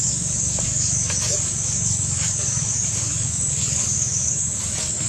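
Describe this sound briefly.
Outdoor ambience of insects buzzing in the trees.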